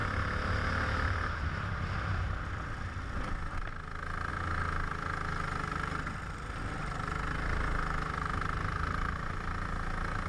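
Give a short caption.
Racing kart engine running hard, its pitch rising and falling as the kart speeds up and slows through corners, with a steady hiss over it, heard from a helmet-mounted camera.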